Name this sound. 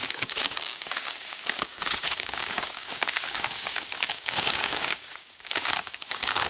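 paper mailer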